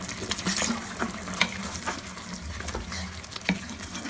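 A watery mince, rice and mung-bean mixture sizzling and bubbling in a metal cooking pot just after water has been added, with a few sharp clicks against the pot.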